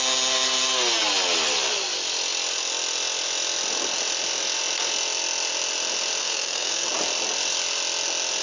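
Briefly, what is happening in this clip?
Petrol engine of a portable bandsaw mill running steadily.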